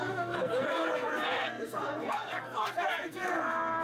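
A small crowd shouting and yelling together at close range, many voices overlapping.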